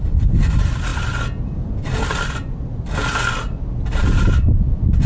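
Steel hand trowel, a notched trowel used on its smooth side, scraping across wet concrete in repeated smoothing strokes, about one a second, each a rasping scrape under a second long.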